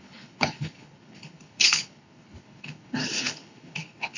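Irregular light clicks and taps of a small precision screwdriver and screw against the plastic housing of a robot vacuum's laser distance sensor module as a screw is driven in by hand, with a denser run of clicks about three seconds in.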